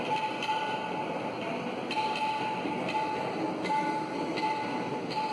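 Shehnai playing long held notes, accompanied by tabla and harmonium, in a Hindustani classical performance.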